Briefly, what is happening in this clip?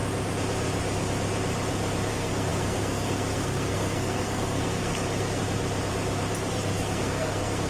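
Steady low mechanical hum.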